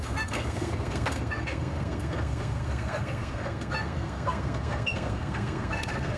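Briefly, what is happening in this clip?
Ride noise inside a moving bus: a steady low rumble of the engine and road, with scattered small rattles and squeaks from the body.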